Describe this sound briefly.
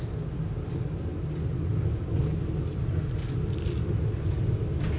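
GT6M low-floor tram running, a steady muffled rumble.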